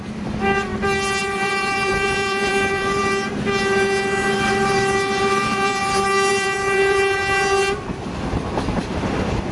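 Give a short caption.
A diesel train's horn sounds long, steady single-note blasts over the rumble and clatter of the carriages running on the rails.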